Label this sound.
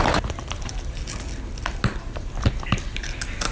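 potato chip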